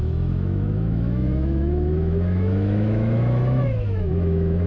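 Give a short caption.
Chevette engine with an AMR500 supercharger accelerating hard.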